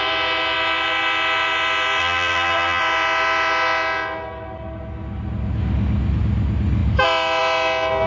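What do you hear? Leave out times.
Air horn of an EMD SD40T-2 locomotive blowing two long blasts and a short one.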